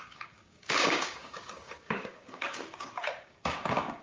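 Plastic toy packaging being torn open and crumpled by hand: a series of sharp, irregular crackles and crinkles, the loudest about a second in.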